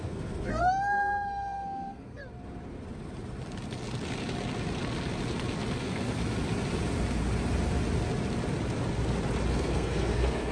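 Automatic car wash running over the car, heard from inside the cabin: a steady wash of spraying water and scrubbing cloth strips against the glass and body that grows louder from about three and a half seconds in. About half a second in, a short high-pitched sound glides up and holds for about a second.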